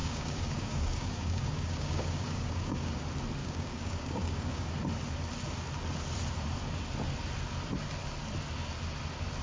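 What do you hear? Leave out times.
Heard from inside a car driving on a wet road in the rain: a steady low rumble of engine and tyres under a light hiss.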